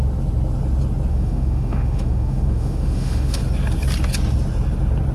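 Steady low hum inside a car's cabin, with a few faint clicks and rustles of the baby camera being handled in the back seat.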